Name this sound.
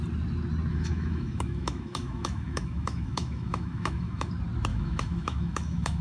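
machete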